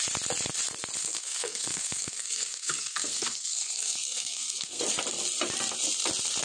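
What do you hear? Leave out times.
Garlic cloves and sliced red onion sizzling and crackling in hot oil in a pan while being stirred around.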